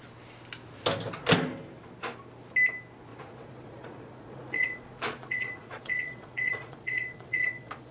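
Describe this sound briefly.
Daewoo microwave oven: the door shut with clunks.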